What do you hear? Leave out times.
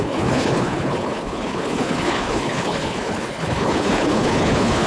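Sea waves washing in and breaking against shoreline rocks, swelling louder a couple of times, with wind blowing on the microphone.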